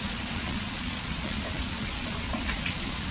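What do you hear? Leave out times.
Steady rain falling, a constant even hiss with scattered drop ticks.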